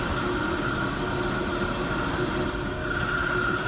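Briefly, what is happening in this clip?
CNC lathe turning a spinning workpiece under flood coolant: steady spindle and cutting noise with coolant spray.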